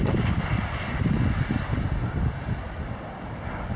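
Wind buffeting the microphone in uneven gusts over a steady hiss of light surf, easing off near the end.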